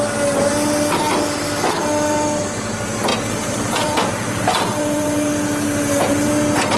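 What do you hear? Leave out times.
Hydraulic briquetting press making sawdust briquettes.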